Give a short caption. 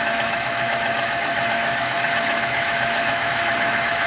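Milling machine running steadily, its spinning cutter cutting teeth into a brass contrate wheel blank: an even mechanical whir with one constant tone.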